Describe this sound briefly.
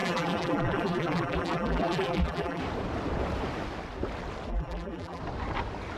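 Fast, flood-swollen river water rushing and splashing around a canoe's hull as it runs through standing waves, with wind on the microphone. Occasional short knocks stand out.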